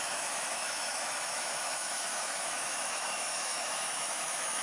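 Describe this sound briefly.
Small gas turbine of a large-scale RC EC-120 model helicopter running on the ground: a hissing rush with a high whine that rises slowly in pitch as the turbine and rotor spool up.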